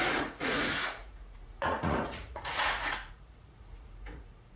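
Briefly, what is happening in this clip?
Cordless drill-driver fastening plywood strips to a wall. It runs in clusters of short trigger pulses.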